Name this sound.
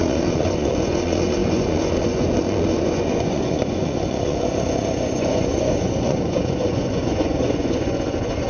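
minibike engine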